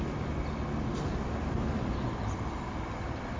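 Two NR class diesel-electric locomotives approaching at the head of a passenger train, with a steady low engine drone.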